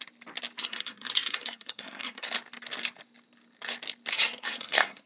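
A trading-card pack wrapper being crinkled and torn open by hand: a dense run of quick crackling rustles, with a few louder crackles near the end.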